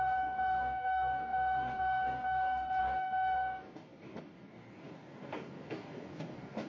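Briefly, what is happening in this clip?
Level-crossing warning alarm sounding one steady pitch in quick, even pulses while a train of commuter electric cars rolls past with clicking wheels over rail joints.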